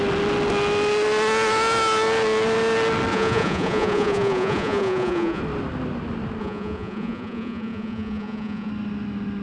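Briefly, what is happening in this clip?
BMW S1000RR superbike's inline-four engine at racing speed, the revs rising and falling.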